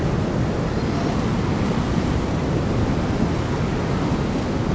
mirns: mirnser kliff - the city, the country & me: reed bends in the wind
reed bends in the wind
the city, the country & me: june 23, 2013
Mirns, The Netherlands